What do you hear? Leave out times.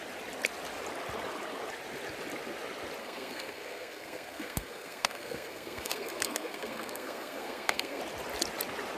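Shallow stream water flowing and gurgling close by, stirred by gloved hands working in the shallows, with scattered sharp clicks and taps throughout.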